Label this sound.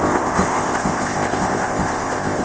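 water splashing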